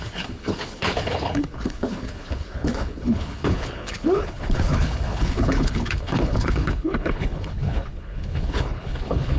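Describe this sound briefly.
Hard breathing and panting with scuffing, scraping and knocking of hands, boots and clothing on rock as a person scrambles through a tight mine passage.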